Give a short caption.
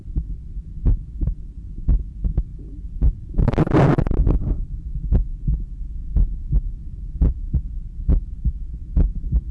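A person's heartbeat picked up through a stethoscope chest piece pressed to the left side of the chest: a steady, regular beat over a low, muffled hum.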